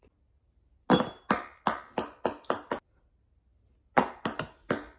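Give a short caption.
Ping-pong ball bouncing on a wooden floor in four separate runs of quick taps, each coming faster and fainter as the ball settles.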